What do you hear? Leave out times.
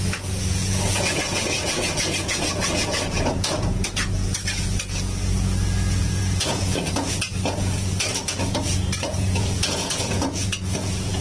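Chowmein noodles and vegetables stir-fried in a large wok, sizzling, while a long metal spatula scrapes and clanks against the pan over and over. A steady low hum runs underneath.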